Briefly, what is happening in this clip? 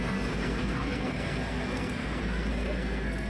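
Busy street ambience.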